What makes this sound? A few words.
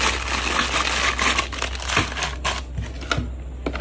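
packaging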